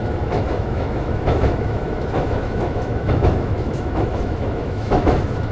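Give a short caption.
Mizuma Railway electric train running along the line, heard from the driver's cab: a steady low rumble with irregular clacks and knocks from the wheels passing over rail joints.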